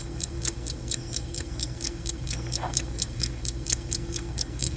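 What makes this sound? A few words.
pocket watch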